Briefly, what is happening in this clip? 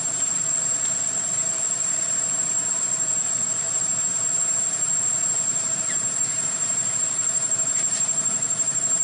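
Insects in the trees keeping up a steady, unbroken high-pitched whine, with a fainter lower steady tone beneath and a few faint brief chirps.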